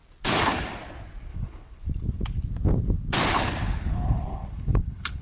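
Two shots from a 12-gauge Ruger Red Label over-and-under shotgun, about three seconds apart, each a sharp bang trailing off in echo. A low rumbling noise sets in about two seconds in, and a sharp click comes near the end.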